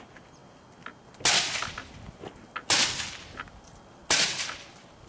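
Three suppressed gunshots from a gun fitted with an AAC Cyclone silencer, about a second and a half apart, each a sharp crack with a short fading echo.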